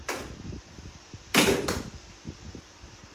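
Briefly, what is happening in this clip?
A series of sharp knocks and thumps at irregular intervals.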